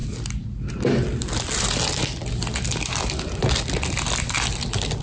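Paper on a doctor's exam table crinkling and rustling irregularly as a baby shifts about on it, with a couple of sharper crackles, the first about a second in.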